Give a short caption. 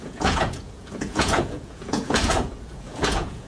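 Jack being pumped hard against a BMW E30's rear subframe to shake its stuck bushings loose.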